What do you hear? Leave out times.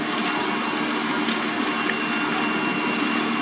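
Fire engine pumps and engines running with a steady drone and hiss while hoses spray water on the fire.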